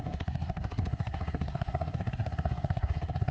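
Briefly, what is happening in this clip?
Single-cylinder off-road engine running steadily at low speed, a fast even putter of exhaust pulses.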